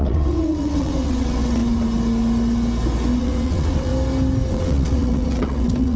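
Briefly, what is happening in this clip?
Autocar/Heil front-loader garbage truck's engine and hydraulics running while the packer blade cycles through the hopper, compacting the load.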